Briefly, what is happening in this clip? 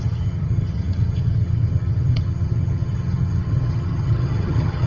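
Road traffic going by.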